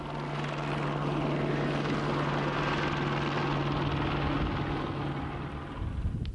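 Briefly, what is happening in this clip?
Helicopter flying nearby.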